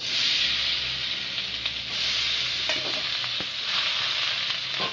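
Rinsed and drained broken wheat (daliya) landing in hot ghee in a kadhai, sizzling loudly from the moment it hits and frying steadily. A few light knocks sound over the sizzle.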